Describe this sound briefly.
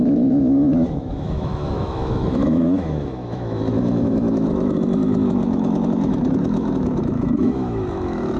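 Dirt bike engine running under throttle on a rough trail, its pitch rising and falling as the rider works the throttle.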